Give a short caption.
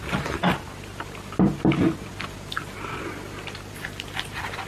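Close-miked eating and drinking sounds.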